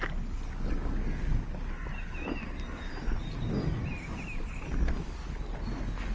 Cowshed, Bredenbury, Herefordshire, UK - Hereford Cattle Eating
About a dozen Hereford cattle continuously munch on hay bales. They are in an open sided cattle shed and I have placed the mics on top of the bales. While I stand about a yard away they stare at me fixedly all the time they are ating.
England, United Kingdom, 31 March 2018